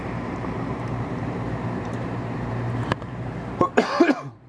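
A steady hum with a low drone under a rushing background noise. A sharp click about three seconds in cuts the drone off, and a brief, louder handling or voice-like sound near the end is followed by a drop to quieter noise.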